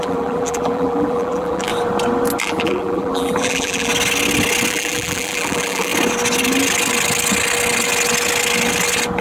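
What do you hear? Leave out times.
Felt-tip permanent marker scratching softly across canvas.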